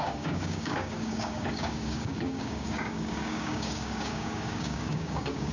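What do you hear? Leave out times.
Tracked excavator's diesel engine running steadily as its steel bucket digs into broken concrete slab and rubble.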